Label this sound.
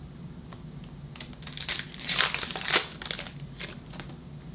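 pack wrapper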